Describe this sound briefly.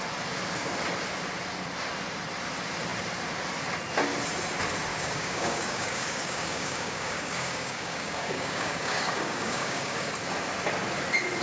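Caterpillar 352 demolition excavators running while their grapples grab and drop scrap metal and concrete rubble: a steady din of scraping and repeated metallic clanks and knocks, with a few brief high metal squeals.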